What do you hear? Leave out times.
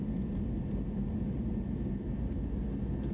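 Steady cabin noise of a jet airliner in climb or cruise: a loud, even rush of engines and airflow, heaviest in the low range, with faint steady hums.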